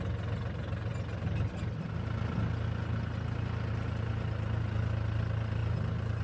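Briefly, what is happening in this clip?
Diesel engines running steadily, a farm tractor's and a JCB 3DX backhoe loader's, across several shots with abrupt changes between them.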